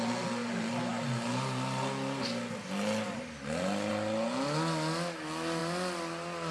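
Rock-crawler buggy engine running and revving up and down, its pitch dropping sharply about three seconds in and then climbing again.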